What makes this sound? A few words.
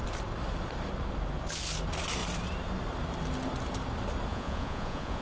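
rustling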